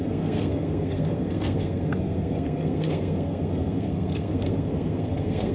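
Boat engine running steadily, a low even hum, with scattered faint clicks and knocks.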